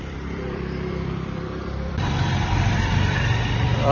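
Road traffic: a steady low engine hum, cut off abruptly about two seconds in by a louder, rougher traffic rumble.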